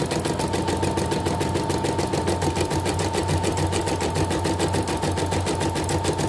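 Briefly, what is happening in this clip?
YOKO portable computerised embroidery machine stitching a design at speed, with a rapid, even clatter of stitches and a steady motor whine. It has a newly replaced bobbin case (sekoci) and is stitching normally.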